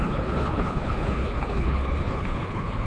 berlin, bülowstr, traffic signs
soundmap d: social ambiences/ listen to the people - in & outdoor nearfield recordings
Berlin, Germany